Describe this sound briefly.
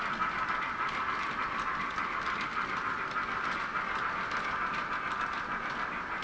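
H0-scale model goods wagons rolling along the track in a long train, a steady rolling noise with a few faint clicks.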